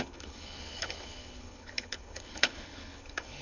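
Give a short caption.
Light metallic clicks and clinks of a hand wrench working a bolt on a lathe's cross-slide feed-screw bracket as it is tightened, about a dozen, spaced irregularly.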